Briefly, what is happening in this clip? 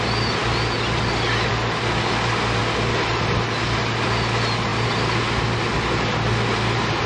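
A 1999 Carver 504 motor yacht underway: its engines run with a steady low hum under the rush of the churning wake and wind. A few faint gull cries come over the top.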